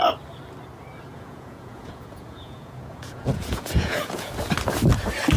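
The last bursts of a man's laugh, then about three seconds of quiet, then a growing run of knocks, bumps and thumps from a handheld phone being moved about quickly, loudest near the end.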